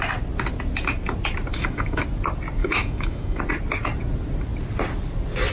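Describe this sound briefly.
Thin plastic cup crackling and clicking in the hand as thick green glitter glue is scraped out of it with a stick, a quick irregular run of small clicks.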